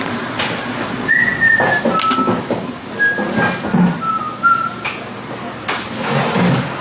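A few short whistled notes, each a brief near-steady tone, over scattered clicks and knocks; the loudest is a thump about four seconds in.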